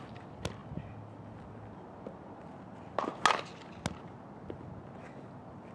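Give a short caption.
Softball bat hitting pitched balls.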